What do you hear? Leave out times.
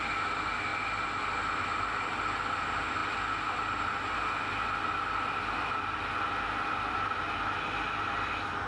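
Metal lathe running with its cutting tool turning down a spinning workpiece.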